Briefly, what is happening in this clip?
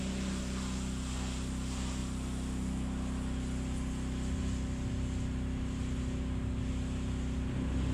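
Steam cleaner (steam jenny) running steadily, its spray wand hissing under pressure.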